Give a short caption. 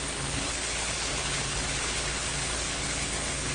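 High-pressure washer jet hissing as it blasts marine growth off a sailboat's keel and hull bottom, over the steady hum of the washer's motor.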